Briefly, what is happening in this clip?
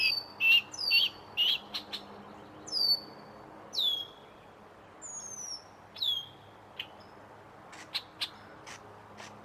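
A red-winged blackbird mobbing a bald eaglet.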